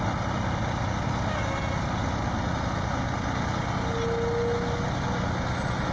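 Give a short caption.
Diesel engine of a fire department aerial ladder truck running steadily as the truck passes at a crawl.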